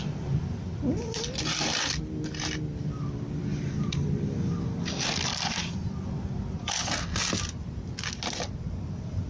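Dry cat kibble poured and pushed around in a clear plastic tub, in several short rattling, crunching bursts.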